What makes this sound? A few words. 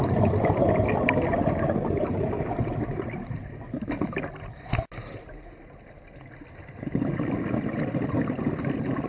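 underwater bubbles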